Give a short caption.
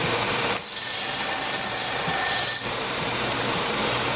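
Small bench belt grinder running steadily, its narrow sanding belt grinding a knife's handle scales flush after epoxying, a continuous sanding noise over the motor's hum.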